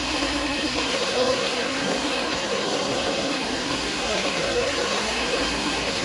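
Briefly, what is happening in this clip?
Corded electric carpet-cleaning machine running steadily as it is pushed back and forth over low-pile commercial carpet.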